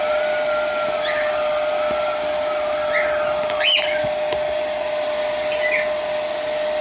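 Philips hair dryer blowing steadily, a whooshing hum with a wavering whine. A cockatiel gives short high chirps every couple of seconds, the loudest about four seconds in.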